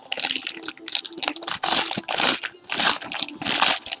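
A trading card pack's foil wrapper being torn open and crinkled right at the microphone, in a run of short crackling rips.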